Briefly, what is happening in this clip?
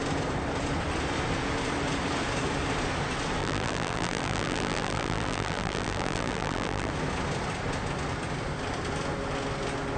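Cab interior of a LAZ-695T trolleybus under way.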